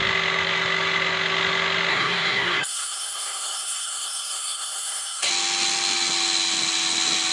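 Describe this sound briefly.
Electric belt sander running with a steady motor whine while a wooden coat-hanger piece is pressed against the belt, the pitch wavering slightly as it takes the load. The sound changes abruptly several times.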